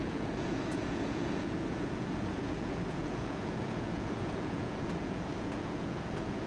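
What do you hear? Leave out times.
Cabin noise inside an AirAsia Airbus A320 on final approach: a steady, loud rush of airflow and jet engine noise.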